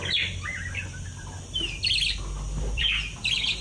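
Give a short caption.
Budgerigars chirping.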